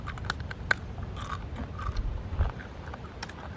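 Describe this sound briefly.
Boiled crab shells cracking and crunching as they are broken apart by hand, bitten and chewed: an irregular string of sharp snaps.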